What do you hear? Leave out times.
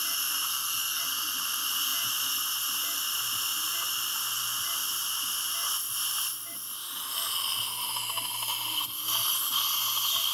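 Dental implant motor driving a contra-angle surgical handpiece and drill into the jawbone, a steady high-pitched whine while preparing the implant site.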